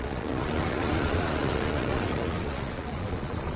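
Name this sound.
truck engine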